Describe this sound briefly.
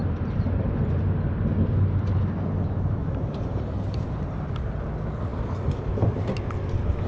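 Steady low rumble of wind on the microphone.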